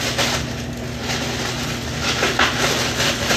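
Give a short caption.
Buttered cheese toast frying in a pan, a sizzle that swells and fades in patches.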